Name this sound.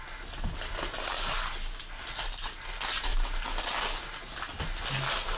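foil wrapper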